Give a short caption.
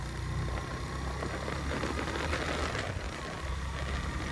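Suzuki GS150 motorcycle's single-cylinder four-stroke engine running steadily while riding, with a thin high whine that comes and goes.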